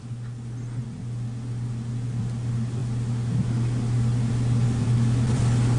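A steady low mechanical hum that grows gradually louder.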